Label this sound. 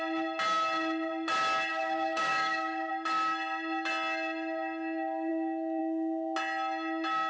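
church bell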